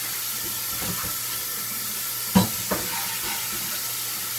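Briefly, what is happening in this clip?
Steady hiss of running water.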